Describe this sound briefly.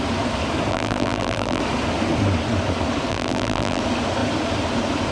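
Mountain stream rushing steadily over rocks, with a small waterfall spilling into a pool, heard close at the water's edge.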